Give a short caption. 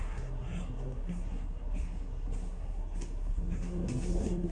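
Alexander Dennis Enviro500 MMC double-deck bus idling while held in traffic, heard inside on the upper deck.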